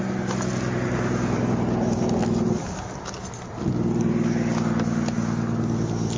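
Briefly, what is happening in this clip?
Police SUV engine idling, a steady low hum.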